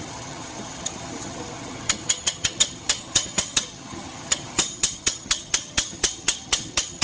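A red mallet striking a steel bearing driver in quick, sharp taps, about four to five half a second in three runs with short pauses between them. It is driving a freezer-chilled cam bearing into its bore in a Harley-Davidson Twin Cam engine's cam chest, and a change in the tap noise is the cue that the bearing is fully seated.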